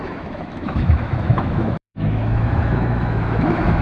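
Steady low engine hum under wind noise on the microphone, with a few low thumps early on. The sound breaks off for a moment about two seconds in.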